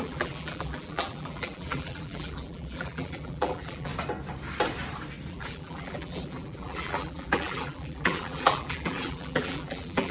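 Paper cookie boxes being folded and put together by hand: irregular soft rustles, taps and clicks, with small clinks of a spoon against a metal sieve and bowl.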